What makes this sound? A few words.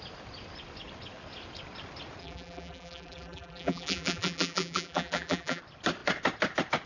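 clicking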